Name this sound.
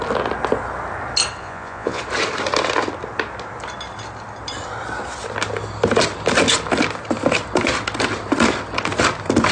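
bag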